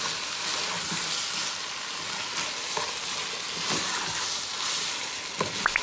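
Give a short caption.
Ground beef and diced potatoes sizzling in a hot frying pan as they are stirred: a steady sizzle with faint scattered scrapes.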